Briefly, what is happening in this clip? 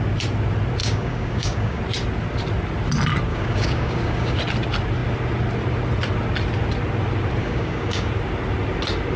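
A lighter being flicked repeatedly.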